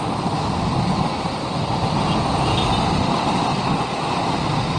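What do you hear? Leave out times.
Motorcycle riding on the road, its engine running under steady wind and road noise on a chest-mounted action camera.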